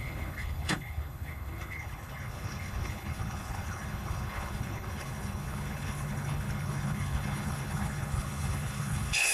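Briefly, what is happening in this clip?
Budd RDC's Detroit Diesel engine running warm under load as the car rolls slowly, a steady low drone.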